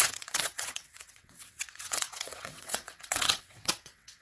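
Pokémon Sword and Shield booster pack's foil wrapper being torn open and crinkled by hand: a quick run of crackly rustles, loudest just after the start and again about three and a half seconds in.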